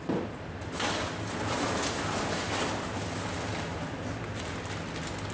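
Two sharp knocks less than a second apart, then steady rustling and crinkling of cardboard and plastic packaging as parts are rummaged out of a shipping box.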